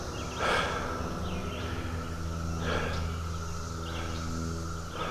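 A hiker's heavy breaths, three of them about two seconds apart, over a steady high drone of an insect chorus in the trees.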